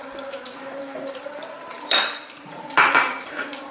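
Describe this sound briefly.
Metal spoons clinking and scraping on ceramic plates during a meal.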